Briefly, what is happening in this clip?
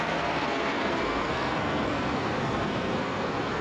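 Steady rush of wind on the microphone mixed with city road traffic, heard from a moving bicycle.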